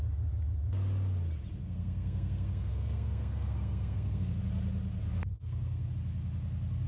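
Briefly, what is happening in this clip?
Off-road truck engine running at low revs, its pitch rising and falling as it is worked.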